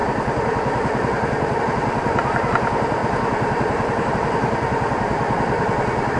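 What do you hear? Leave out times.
Small riverboat's engine running steadily at cruising speed, an even rapid chugging with no change in pace.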